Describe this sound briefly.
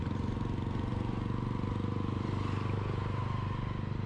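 Motorcycle engine running steadily while riding, with small rises and falls in speed, mixed with wind and road noise. Heard through an action camera's built-in microphone covered with foam.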